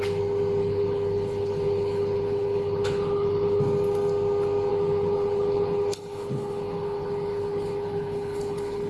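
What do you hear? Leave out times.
Steady hum of kitchen machinery with a strong, even tone.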